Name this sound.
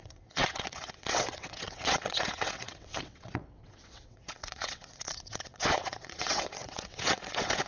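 card pack wrapper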